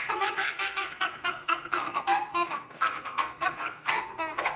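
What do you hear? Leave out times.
A baby laughing hard in long bouts of rapid, repeated pulses, with a few falling squeals.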